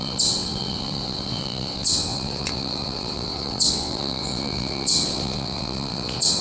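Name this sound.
insects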